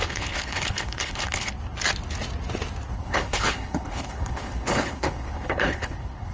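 Screws rattling and clicking inside a small plastic bag as it is shaken close to the microphone, with the plastic crinkling. Later come a few sharper single clicks and rustles, the loudest about five and a half seconds in as the plastic window-shade frame is lifted out of its foam packing.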